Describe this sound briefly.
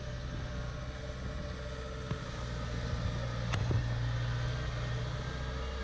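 Kubota DC70 combine harvester's diesel engine running steadily as the tracked machine moves along.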